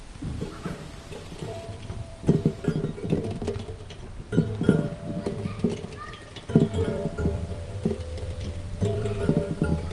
(description in English below)
Dit speelobject heeft een hoop tumult in de wijk veroorzaakt. Het geluid ontstaat doordat een balletje tegen platen aanslaat in een ronddraaiende schijf. Een aantal buurtbewoners vond het geluid te hard en heeft erop gestaan dat het geluid gedempt zou worden. Dit is gebeurd in de vorm van een balletje dat minder geluid maakt.
This play object has caused a lot of uproar in the district. The sound comes from a ball that strikes against plates in a rotating disk. Some residents found the sound too loud and insisted that the sound would be muffled. This is done in the form of a ball that makes less noise.